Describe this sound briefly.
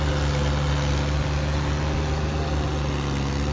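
Sonalika GT-22 compact 4WD tractor's diesel engine running steadily under load while pulling a rotavator through a flooded paddy field for puddling.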